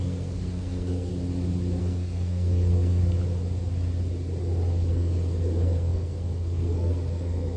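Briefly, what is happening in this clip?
A steady low engine hum.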